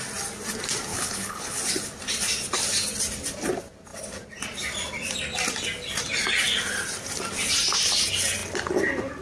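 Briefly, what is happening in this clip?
Soft blocks of gym chalk squeezed and crumbled between bare hands: dry, irregular crunching and crackling with a few sharp snaps as pieces break, and powdery rustling as the crumbs sift through the fingers.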